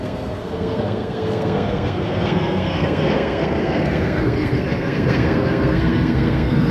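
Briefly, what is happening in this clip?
An engine drone that grows steadily louder as it approaches.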